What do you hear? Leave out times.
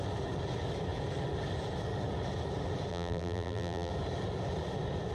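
Waste oil burner running steadily at full fire: a loud, even rush of flame and blower air that does not change, with a large pan of water above it at a rolling boil.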